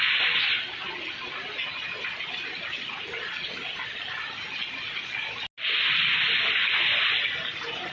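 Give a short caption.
Steady rainfall hiss.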